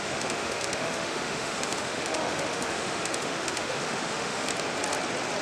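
Steady hubbub of a crowded hall, many overlapping voices blending into a dense murmur, with scattered light clicks from a long train of model freight cars rolling along the track.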